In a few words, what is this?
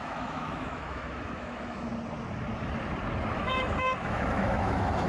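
vehicle horn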